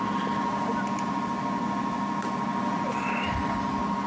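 A steady test tone, a single unwavering pitch, is fed into the CB radio for checking its transmitted signal, with a faint low hum beneath it. A single sharp click comes about halfway through.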